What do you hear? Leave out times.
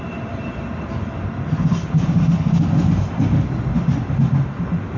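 Inside a London Underground Jubilee line 1996 Tube Stock train running at speed: a steady low rumble of wheels on rail.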